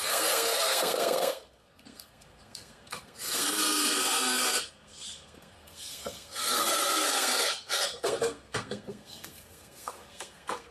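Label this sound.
cordless drill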